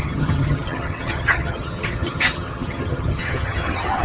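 Compressed-air gravity-feed spray gun spraying clear coat onto a motorcycle fuel tank in two bursts of hiss, each about a second long, starting and stopping abruptly as the trigger is pulled and released.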